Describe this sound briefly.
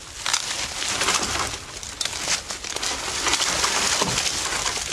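Maple sapling's trunk cracking and splintering at the axe-cut notch as it is pulled over, a run of crackles and snaps, with its branches rustling against the surrounding trees.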